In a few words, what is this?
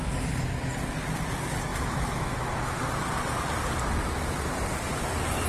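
truck engine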